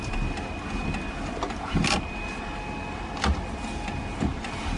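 Mazda RX-7's electric transmission-cooler fan running with a faint steady whine, and the turn-signal flasher clicking sharply about every second and a half.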